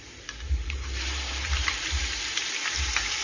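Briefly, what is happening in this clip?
Onions frying in hot oil, with a few clicks of a spoon against the pan.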